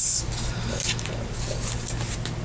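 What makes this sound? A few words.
card sleeve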